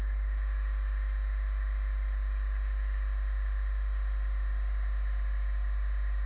Annoying sound from underwater... I dropped the hydrophone in the river Ems, right in front of a facility that takes water from the river and transports it to the nearby nuclear power station for its cooling system. I wonder what the constant sound does to the fish in the river. At the end of the recording, there are strange distortion sounds. Don't know what it could be.
Niedersachsen, Deutschland